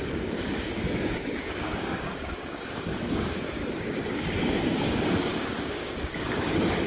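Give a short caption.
Small waves breaking and washing up a sandy shore.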